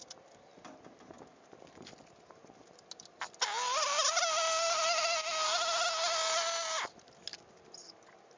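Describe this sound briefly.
Handheld garden power tool running.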